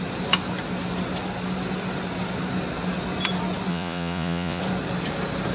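Steady low hum of a convenience-store interior, with a few light clicks and clinks as a plastic cup of ice is set into a self-serve coffee machine and a button is pressed.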